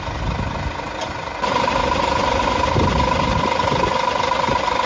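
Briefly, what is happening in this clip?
Scania truck's diesel engine idling steadily, with a low rumble and a steady whine, and occasional low thumps.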